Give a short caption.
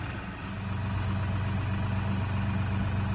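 LS compact tractor's diesel engine running steadily while its front loader handles a log.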